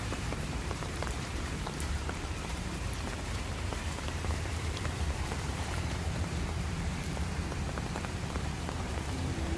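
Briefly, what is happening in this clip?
Steady rain falling on wet pavement and surrounding surfaces: an even hiss dotted with the ticks of individual drops, over a low rumble.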